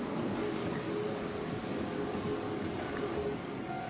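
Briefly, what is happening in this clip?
Shizuoka Railway 1000 series electric train (car 1008) approaching and passing close by.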